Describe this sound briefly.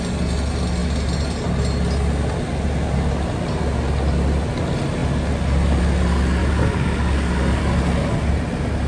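2018 Bobcat T595 compact track loader's diesel engine running under varying load as the machine drives, turns and lifts its bucket.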